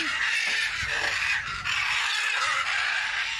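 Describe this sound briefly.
A flock of macaws squawking and screeching.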